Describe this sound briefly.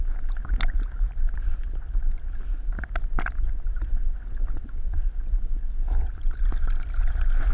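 A dog swimming with the camera strapped to its back: water sloshing and splashing around the camera over a steady low rumble, in irregular splashes from its paddling.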